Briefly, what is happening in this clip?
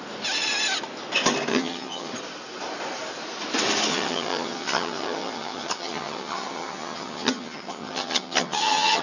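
Car-factory assembly-line noise: a steady mechanical hum broken by frequent metallic clanks and knocks and short hissing bursts from tools at the line.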